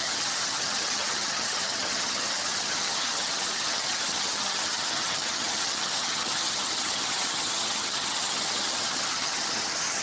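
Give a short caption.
Mountain stream water rushing over rocks.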